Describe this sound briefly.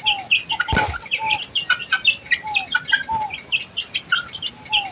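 Young naked-neck chickens peeping and calling softly while they peck at feed, over a steady high insect buzz.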